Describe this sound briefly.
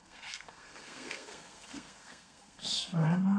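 Scattered metallic clinks and knocks of a wrench and bolts as the bolts of a Fendt tractor's PTO shaft cover are backed out.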